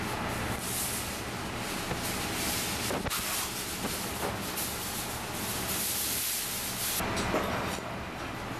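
Steady hiss of background noise over a low hum, with a few soft knocks.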